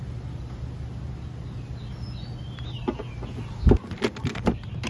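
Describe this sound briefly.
Screws being backed out of a scooter's plastic side panel with a hand Phillips screwdriver.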